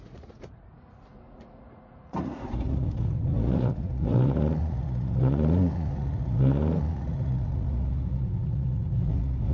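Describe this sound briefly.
MG TD's 1.3-litre XPAG four-cylinder engine starting after a few faint clicks.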